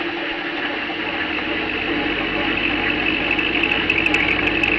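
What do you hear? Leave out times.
Metal lathe running, its tool cutting into a 7/16 in. steel socket that has been softened by heating and slow cooling.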